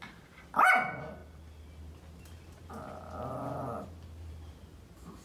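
Pomeranian barking: one sharp, loud bark about half a second in, then a drawn-out lower call lasting about a second.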